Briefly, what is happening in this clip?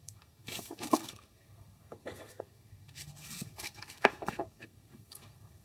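Pokémon trading cards and their foil booster-pack wrapper being handled: a series of short papery rustles, slides and scrapes, about half a dozen brief bursts with quiet gaps between.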